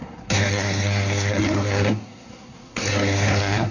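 Electric arc drawn straight off 220 V mains with three 2 mm welding electrodes bundled together: two loud bursts of buzzing crackle over a deep steady mains hum. The first lasts about a second and a half, and a shorter one comes near the end. Each breaks off sharply when the arc goes out.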